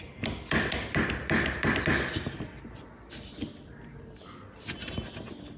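Plastic door handle mechanism of a Beko washing machine door clacking as it is worked by hand: five sharp clacks in quick succession in the first couple of seconds, then a few fainter clicks.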